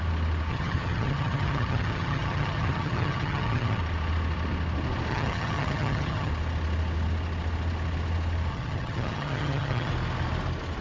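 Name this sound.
diesel engine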